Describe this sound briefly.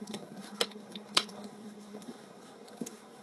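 A leather holster and a pistol being handled on a granite slab: scattered clicks, taps and knocks.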